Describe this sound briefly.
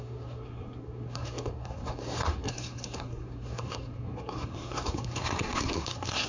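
Plastic shrink wrap torn and crinkled off a Pokémon Astral Radiance Build & Battle box in short bursts, with quieter handling between.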